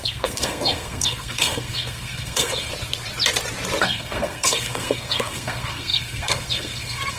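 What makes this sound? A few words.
cooking pot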